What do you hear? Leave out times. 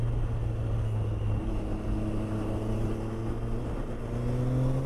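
Triumph Street Triple 765 RS's inline three-cylinder engine running under the rider. The engine note holds steady, rises slowly.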